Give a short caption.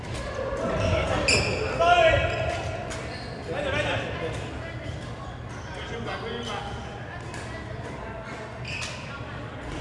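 Badminton rally: repeated sharp smacks of rackets hitting the shuttlecock and footsteps on the wooden court, echoing in a large hall, with voices chattering in the background.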